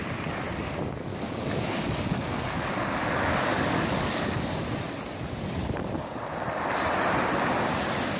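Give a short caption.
Sea waves breaking and washing onto a pebble beach.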